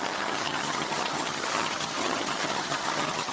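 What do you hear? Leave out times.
Hail and heavy rain pelting the lawn and the roof overhead during a hailstorm: a steady, dense hiss without a break.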